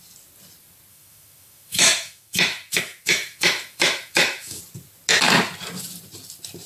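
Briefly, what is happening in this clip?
Kitchen knife cutting watermelon into pieces on a wooden cutting board.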